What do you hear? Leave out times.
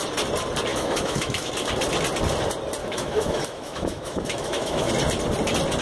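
Strong gusting wind buffeting the microphone and the boat's canvas enclosure, with many sharp flaps and knocks.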